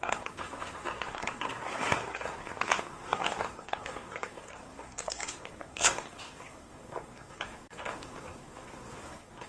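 A clear plastic zip-top bag crinkling and rustling in irregular bursts as fabric elbow pads are handled and pulled out of it. The sharpest crackle comes about five and a half seconds in, and the rustling dies away near the end.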